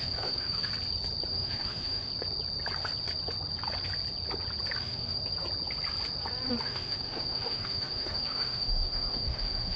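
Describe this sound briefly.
Insects droning outdoors as one steady, loud, high-pitched note, with scattered faint clicks and knocks.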